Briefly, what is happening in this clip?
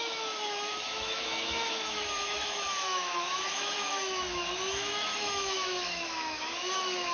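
Skil 100 electric hand planer cutting a foam surfboard blank.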